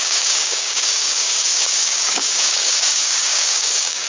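Dry reed and grass stems rustling and brushing as someone pushes through them on foot, with a single short crack about two and a half seconds in.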